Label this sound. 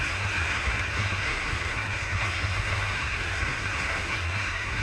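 vehicle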